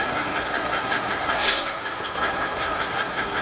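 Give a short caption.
ALCo RSD-16 diesel-electric locomotive's 16-cylinder ALCo 251 engine working as it approaches with a loaded train of hopper cars.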